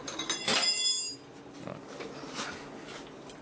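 Metallic ticks and clicks from a Yanmar YSE12G diesel's fuel injection pump being worked by hand, with one short, loud hiss about half a second in as fuel is forced out of the pump's delivery outlet at high pressure.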